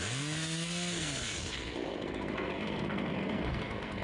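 Chainsaw engine revved up and let back down once in the first second and a half, then running at a lower, steady speed.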